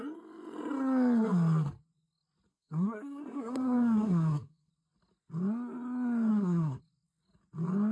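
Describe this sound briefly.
Male lion roaring in two full roaring bouts: each opens with long, deep, moaning roars that grow shorter and ends in a run of short grunts.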